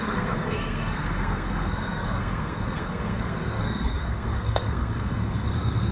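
A live band's concert heard from far off as a low, muffled rumble in which mostly the bass carries.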